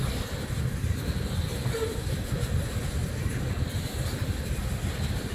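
Tank cars of a freight train rolling past, a steady rumble of steel wheels on the rails.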